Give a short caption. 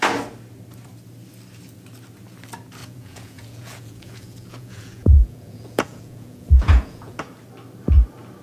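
Rough white oak boards being lifted and shifted on a lumber stack: scattered wooden knocks and clatter, with two longer stretches of boards scraping against each other, over a steady low hum.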